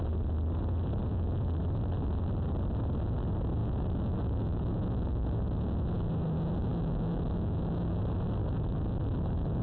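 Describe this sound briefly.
Multirotor drone's electric motors and propellers buzzing loud and steady, picked up by the camera mounted on the drone itself.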